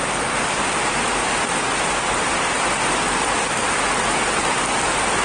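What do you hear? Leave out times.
Heavy rain falling steadily, with two short blasts from a V/Line N class diesel locomotive's multi-note horn.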